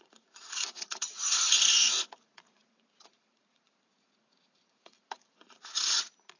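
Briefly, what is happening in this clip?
A hole saw on a cordless drill cutting a round entrance hole through a pallet-wood panel, in four bursts of rough, noisy cutting.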